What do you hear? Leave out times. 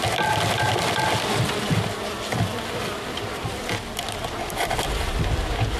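Honey bees buzzing from an opened package, with scattered sharp taps and scrapes as the tin feeder can is worked loose from the wooden package box.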